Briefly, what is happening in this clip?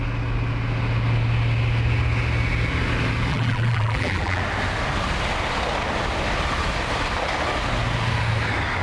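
InterCity 125 (HST) diesel train approaching and running through the station at speed: a steady low engine drone under a loud rush of wheel and air noise.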